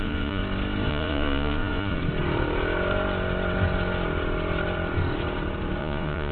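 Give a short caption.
Kawasaki trail bike engine running under load as it climbs a rutted dirt lane, its revs rising and falling with the throttle.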